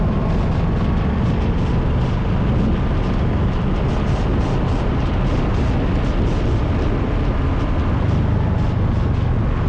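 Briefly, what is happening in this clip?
Motorcycle on the move with heavy wind noise on the microphone.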